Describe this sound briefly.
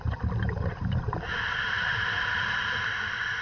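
Scuba diver breathing through a regulator, heard underwater.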